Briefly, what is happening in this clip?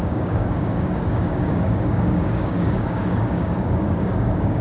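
Steady road and engine drone heard inside a car cruising at highway speed.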